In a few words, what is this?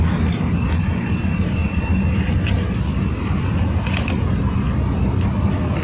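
animal call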